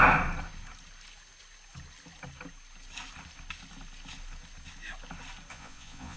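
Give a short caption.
Kayaks being paddled on a river: water sounds with scattered light knocks.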